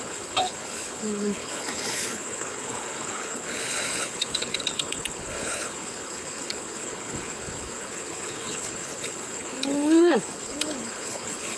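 Steady high insect chirring in the background. About four seconds in there is a quick run of clicks, and near the end a person makes a short wordless vocal sound that rises and then falls, the loudest sound here.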